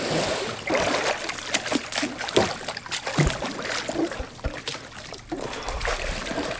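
Water splashing and sloshing as a paddler rolls a capsized sea kayak back up with a wooden Greenland paddle, with many small splashes and drips.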